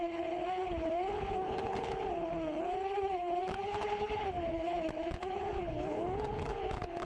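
FPV racing quadcopter's motors and propellers whining, the pitch rising and falling as the throttle changes through turns. Crackling clicks break in, thickest near the end, which the uploader puts down to a busted microphone.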